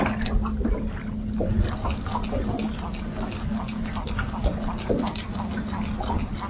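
Fishing reel being cranked to bring in a hooked fish, its gears clicking quickly and evenly, over the steady low hum of the boat's motor.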